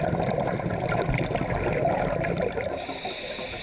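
Water gurgling and sloshing close to the microphone, growing quieter over the last second, with a faint hiss coming in near the end.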